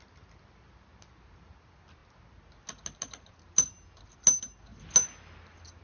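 Ramrod worked down the barrel of a muzzle-loading underhammer pistol to seat the charge: a quick run of light metallic clicks about halfway through, then three sharp strikes about two-thirds of a second apart, each with a short high ring.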